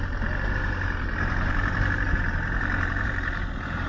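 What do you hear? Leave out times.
Classic Land Rover Defender 90's engine running steadily at low revs as it crawls over timber sleepers and drives past.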